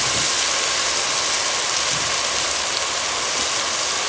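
Chopped onions sizzling steadily in hot olive oil and ghee in a pot, an even, high hiss.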